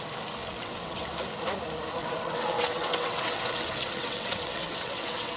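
Club 500 radio-controlled racing boats running on the water, their small electric motors giving a steady whine.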